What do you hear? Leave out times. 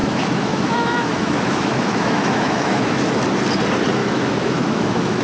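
Steady rushing outdoor street background noise.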